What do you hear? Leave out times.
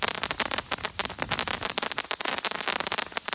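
Store-bought ground firework crackling.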